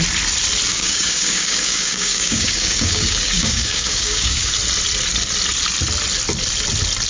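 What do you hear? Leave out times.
Flour-dusted fish frying in hot oil in a covered pan, a steady sizzle.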